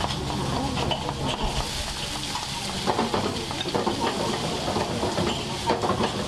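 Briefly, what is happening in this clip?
Food sizzling and frying in metal frying pans on a busy restaurant range, with frequent clinks and scrapes of utensils against the pans, over a steady low hum.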